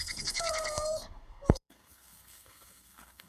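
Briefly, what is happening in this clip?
Goat bleating.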